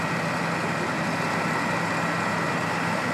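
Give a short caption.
Motorway traffic noise with vehicle engines running.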